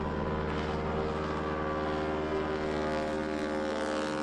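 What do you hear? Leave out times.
Propeller aircraft engine running at a steady cruise, a continuous even drone.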